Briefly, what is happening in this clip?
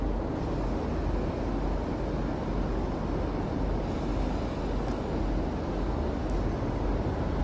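JNR KiHa 48 and KiHa 47 diesel railcars' engines running with a steady low rumble.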